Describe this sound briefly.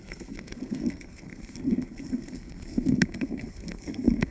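Wind rumbling on the microphone of a 360 camera carried on a walking dog's harness, with handling noise from the jostling mount.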